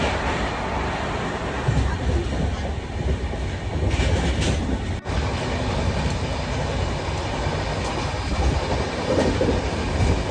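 Passenger train running, heard from inside the carriage as a steady loud rumble.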